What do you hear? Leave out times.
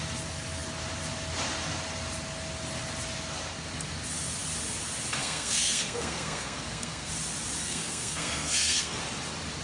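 Mazak Super Turbo X510 Mk II CNC laser cutter running: a steady machine hum with faint whining tones.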